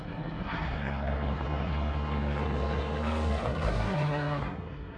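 Drag racing car's engine at full throttle during a run down the strip, loud for about four seconds, then its pitch drops and it fades near the end.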